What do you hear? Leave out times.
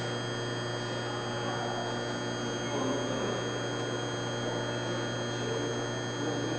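Steady electrical hum of a Seoul Subway Line 9 train car standing at a station with its doors open, several fixed tones over a low drone, with faint voices now and then.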